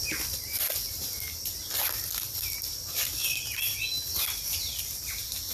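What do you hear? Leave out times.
Footsteps crunching on dry fallen leaves, a few irregular crunches, with faint bird chirps and a steady high insect hum.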